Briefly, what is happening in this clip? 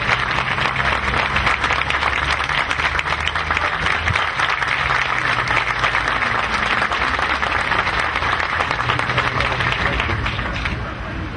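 Audience applauding.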